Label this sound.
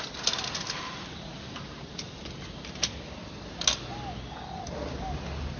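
tape measure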